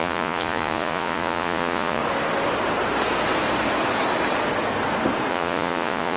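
Steady, even rushing of a shallow city stream's water running over its stone bed, blended with the constant background of the surrounding city.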